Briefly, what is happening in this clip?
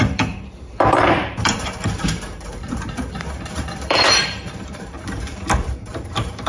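Metal clicks, scrapes and clanks of a brake-line double-flaring tool being worked in a bench vise: the yoke and cone set on the flaring bar.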